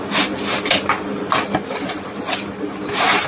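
Cardboard headset box and its plastic inner tray being handled as the tray is slid out of the sleeve: a few short rustles and taps, then a longer sliding swish near the end.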